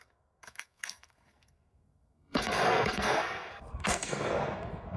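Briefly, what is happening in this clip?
Rifle gunfire.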